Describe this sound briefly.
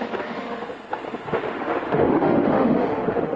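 Thunder.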